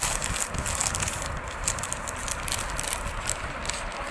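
Plastic courier mailer bag crinkling and rustling in the hands as it is handled and opened, with irregular crackles.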